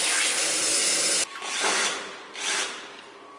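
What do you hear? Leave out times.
A bench belt-and-disc sander runs steadily while a piece of wood is sanded on its belt.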